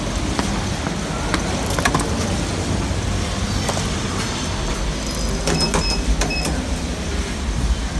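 Footsteps of open sandals on stone floor tiles, walking into an elevator car, over a steady low hum. A few short high beeps come about five and a half seconds in.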